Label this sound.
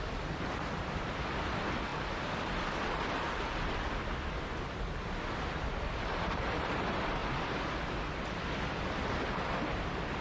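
ocean waves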